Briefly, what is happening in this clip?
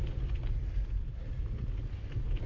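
Steady low rumble of wind on the microphone of a mountain bike riding along a dirt trail, with tyre and trail noise and a few sharp knocks and rattles from bumps.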